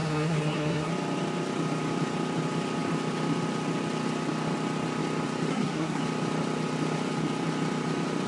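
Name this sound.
truck engine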